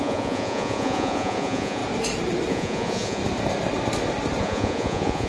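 Steady background noise of a large sports hall with faint, indistinct voices, and three short sharp clicks a second or so apart around the middle.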